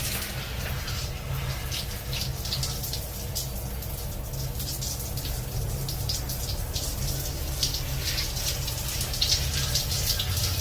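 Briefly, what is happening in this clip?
Water from a hand-held shower running and splashing over a soapy baby monkey being rinsed.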